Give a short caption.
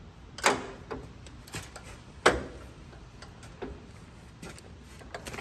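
A dozen or so sharp metallic clicks and clunks at irregular intervals.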